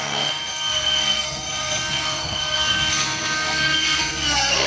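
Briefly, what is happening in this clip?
Radio-controlled model helicopter flying aerobatics.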